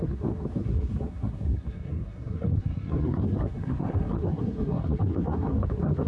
Sound effects > Natural elements and explosions
Wind with Surf and Bell Buoy
Loud wind in the foreground with distant surf hitting the beach, as well as an even more distant bell buoy. Recorded at Menemsha Beach on Martha's Vineyard, right next to Meneshma Harbor where Quint's shack was located in the 1975 film "Jaws".
beach, coast, sea, shore, surf, waves